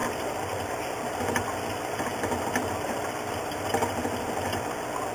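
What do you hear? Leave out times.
Steady mechanical hum, like a small motor running, with a few faint clicks.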